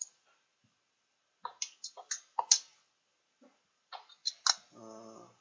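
Irregular sharp clicks of keys being pressed while a calculation is keyed in, in small quick groups. A brief low hum near the end.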